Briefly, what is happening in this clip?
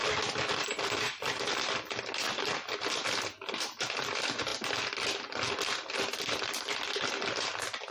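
Peeled prawns being dropped by the handful into a tall clear plastic jar: dense, continuous crackling and clicking as they land on the plastic and on one another, with plastic rustling.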